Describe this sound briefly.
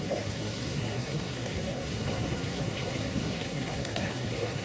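Gusty wind rumbling on the microphone.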